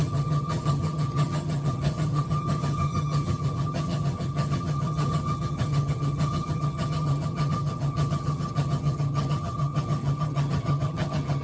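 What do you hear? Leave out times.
Wood-fired Fowler 0-4-2 tank steam locomotive heard from the footplate while running, a steady low rumble with a dense clatter.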